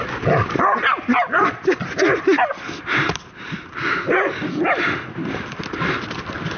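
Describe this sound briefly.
Dogs barking at play.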